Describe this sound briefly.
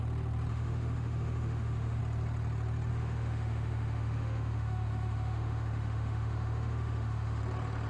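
A tractor engine idling steadily.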